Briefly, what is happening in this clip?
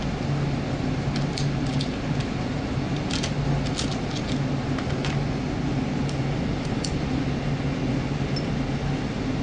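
Scattered light plastic clicks and taps from a small clear plastic parts box being handled and opened, about a dozen at irregular intervals, over a steady low hum.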